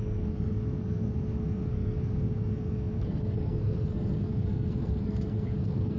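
Airliner cabin noise in flight: a steady low rumble with a steady hum running through it.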